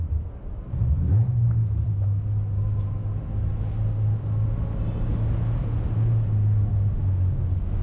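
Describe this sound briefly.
Low, continuous rumble of motor vehicle engines in street traffic, with a steady engine drone that shifts in pitch a few times.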